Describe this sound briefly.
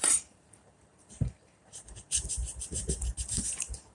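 Hands handling bananas and their packing.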